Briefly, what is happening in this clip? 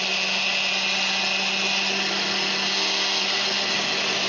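Countertop blender with a glass jar running steadily at full speed, grinding oven-dried eggshells into a fine powder.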